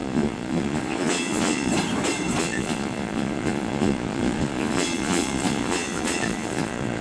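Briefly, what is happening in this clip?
Electric passenger train of double-deck coaches rolling past, its wheels clicking rapidly over rail joints.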